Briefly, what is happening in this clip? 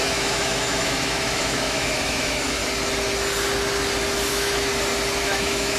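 Shop vacuum running steadily, cleaning up around the sink cut-out.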